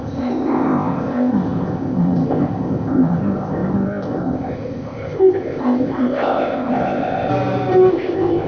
Newport, Isle of Wight, UK - cafe noise with piano
arts centre cafe, piano playing, conversation and crockery